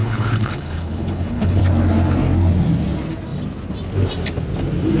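Low rumble of a motor vehicle, swelling about two seconds in and then fading, with a few light clicks near the end.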